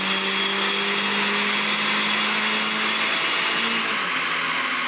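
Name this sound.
car engine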